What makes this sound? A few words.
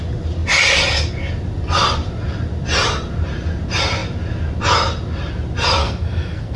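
breathing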